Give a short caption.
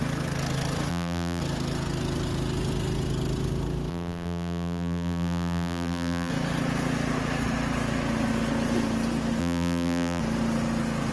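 Craftsman 26-inch two-stage snowblower's single-cylinder engine running steadily under load while its auger and impeller throw snow.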